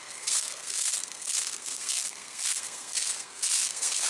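Footsteps walking over grass and dry fallen leaves, a crunch with each step, about two steps a second.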